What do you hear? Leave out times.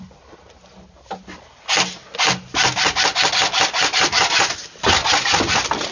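Airsoft gunfire.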